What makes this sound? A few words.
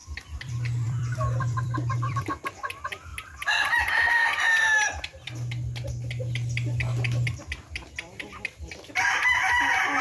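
chicken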